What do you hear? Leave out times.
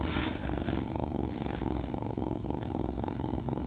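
Kitten purring steadily, heard from very close up.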